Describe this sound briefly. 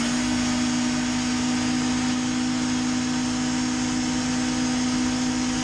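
Racing hovercraft engine heard from on board. It runs low and uneven.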